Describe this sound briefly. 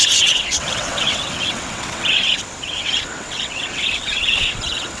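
Wild budgerigar flock calling in flight: a continuous stream of many short, high chirps overlapping one another.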